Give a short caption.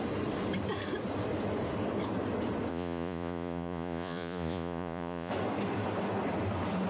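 Moving passenger train heard from inside a carriage.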